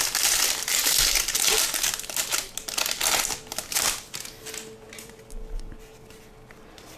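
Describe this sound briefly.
Foil wrapper of a baseball card pack being torn open and crumpled by hand.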